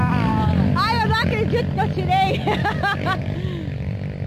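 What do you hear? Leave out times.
Dirt bike engines revving hard on a steep muddy climb.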